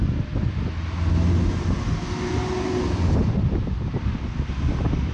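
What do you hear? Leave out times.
Engine and road noise of an open-sided shuttle vehicle driving, with motorbikes and cars passing in main-road traffic, which is relatively loud.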